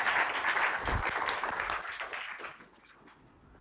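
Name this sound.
audience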